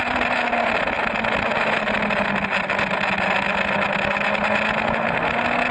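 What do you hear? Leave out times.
Suzuki GSX-R inline-four sport-bike engine at speed on a race track.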